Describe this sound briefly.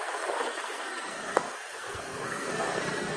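Wind rushing over the microphone and road noise while riding a scooter in traffic.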